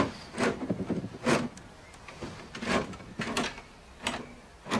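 Irregularly spaced clicks and knocks of small metal parts and hand tools being handled on a workbench.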